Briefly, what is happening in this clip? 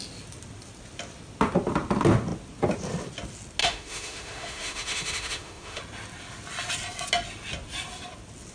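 Plastic spatula scraping and tapping against a slate serving plate as it works under a thin pancake, with irregular light clicks and knocks of utensils and plates being handled.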